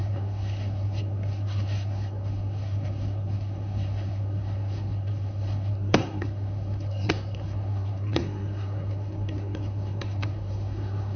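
Pizza dough being kneaded by hand on a floured worktop: soft rubbing and handling, with four sharp knocks as the dough is pressed and thumped against the surface, the first the loudest. A steady low hum lies underneath.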